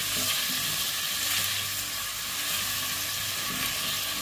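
Diced onion, carrot and green peas sizzling in oil in a nonstick pot, with a steady hiss as a silicone spatula stirs them.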